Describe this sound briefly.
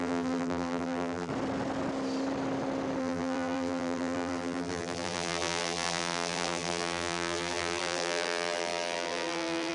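Turbocharged car engines in a roll race, heard from inside a car.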